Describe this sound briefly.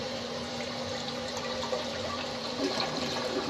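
A Briggs Conserver 3.5-gallon-per-flush toilet flushing. After a steady hum and a few clicks.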